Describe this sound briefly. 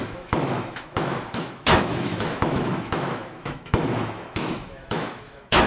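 Aimed rifle fire from a VZ-58 in 7.62x39.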